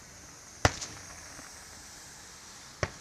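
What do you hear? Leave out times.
Aerial fireworks shells bursting.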